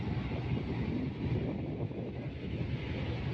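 Passenger train rolling past on its rails, led by a Pakistan Railways PHA-20 diesel-electric locomotive whose ALCO 12-251C4 engine is running under power: a loud, steady rumble.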